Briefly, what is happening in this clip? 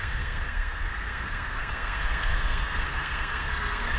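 Steady rush of wind over the microphone and tyre noise of a bicycle riding on an asphalt street.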